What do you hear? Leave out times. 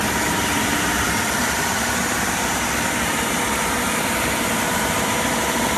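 Horizontal wood band saw running: a steady, loud mechanical noise with a few faint steady tones over it.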